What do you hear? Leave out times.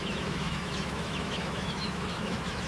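A flock of small finches twittering.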